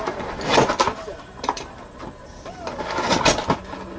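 Trading cards and pack wrappers being handled on a table: a few short swishing slides and rustles, the loudest a little under a second in and a cluster about three and a half seconds in.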